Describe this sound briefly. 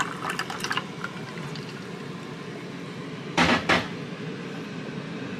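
Ice cubes clattering into a stemless glass in three short bursts.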